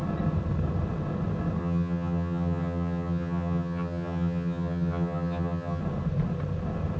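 Ridable miniature train rolling along the track, heard from the rear car: a steady low rumble of wheels on rails, with a few faint clicks.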